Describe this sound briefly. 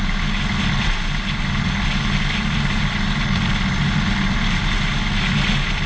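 Harley-Davidson Dyna Fat Bob's air-cooled V-twin engine running steadily, heard through a GoPro mounted on the motorcycle.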